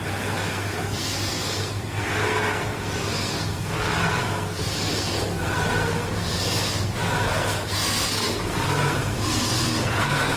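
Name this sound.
breathing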